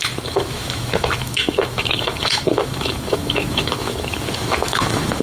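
Close-miked chewing of a mochi: irregular sharp mouth clicks and smacks.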